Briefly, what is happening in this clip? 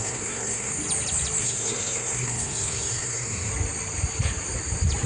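Steady chorus of insects: a continuous high-pitched buzz, with a lower steady drone beneath. Now and then a bird gives a short, high, falling call, and there are stretches of rapid ticking.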